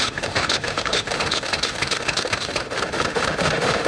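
Antique hit-and-miss gas engine catching right at the start and running with a fast, even mechanical clatter of sharp clicks.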